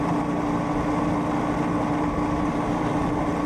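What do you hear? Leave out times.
Small engine of a homemade rail speeder running steadily as the cart rolls along the track, its pitch holding constant.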